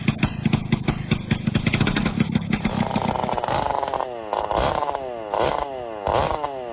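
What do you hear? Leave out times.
Pioneer P41 66 cc two-stroke chainsaw engine running with no muffler fitted, on its first run after a rebuild. It runs steadily with a fast rattle of firing strokes.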